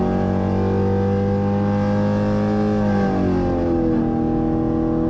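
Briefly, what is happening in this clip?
Full-bolt-on, E85-tuned Chevrolet Camaro 1LE's 6.2-litre V8 heard from inside the cabin during a roll-race pull.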